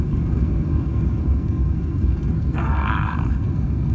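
Steady low rumble of engine and airflow noise inside an airliner's cabin during its landing approach. A brief higher-pitched wavering sound cuts in about three seconds in.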